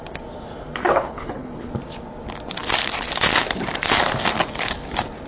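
Foil wrapper of a basketball trading-card pack crinkling as hands tear it open. It comes as a run of short crackly bursts, loudest in the middle.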